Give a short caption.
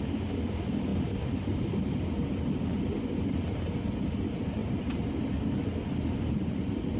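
Steady cabin noise of an Airbus A320 in flight, heard from a window seat over the wing: a constant low rumble of engines and airflow with a faint steady hum.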